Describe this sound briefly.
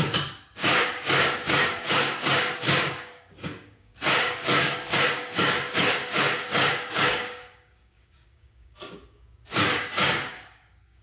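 Claw hammer tapping a pressed-steel (tin) car grille against a socket held behind it as a dolly, knocking down the high spots around a dent.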